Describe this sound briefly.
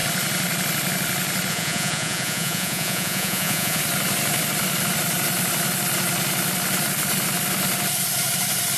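2-inch scale Burrell traction engine model running under steam: a rapid, even beat of exhaust chuffs over a steady hiss of steam.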